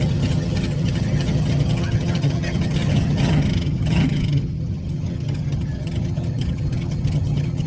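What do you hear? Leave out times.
Turbocharged 4.6-litre two-valve V8 of a New Edge Mustang GT drag car running with a loud, steady, low rumble.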